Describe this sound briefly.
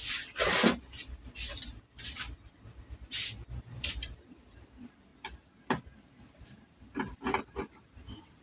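Irregular short scraping and rubbing strokes from a screwdriver and hands working on an opened Samsung LED TV's sheet-metal back chassis and boards.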